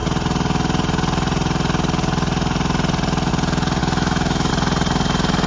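A small engine idling steadily, with a fast, even beat.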